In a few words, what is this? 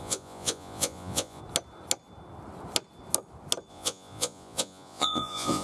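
hammer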